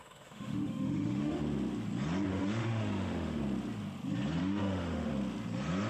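Four-cylinder carbureted engine revved by hand at the carburetor, four times, its pitch rising and falling with each blip after about a second of idle. The engine is being tested for response after its distributor breaker plate and ignition timing were reset, with the vacuum advance diaphragm out of action.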